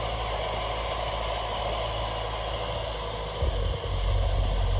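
Truck running as it drives along a flooded, muddy road: a steady low engine and road rumble that grows louder and deeper about three and a half seconds in.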